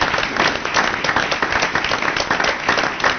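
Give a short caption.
Audience applauding.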